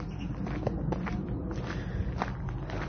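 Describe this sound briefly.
Footsteps of a person walking on a paved lane, soft and irregular.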